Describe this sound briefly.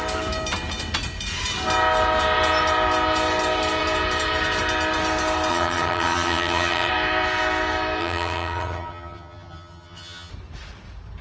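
Freight train rolling through a grade crossing: railcar wheels rumbling and clacking on the rails. Three long blasts of a multi-chime locomotive horn sound over it, with the crossing's mechanical bells ringing.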